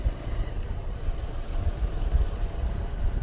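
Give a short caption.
Bajaj Avenger 220 Cruise motorcycle's single-cylinder engine running steadily while riding along a road, over an uneven low rumble of wind on the microphone.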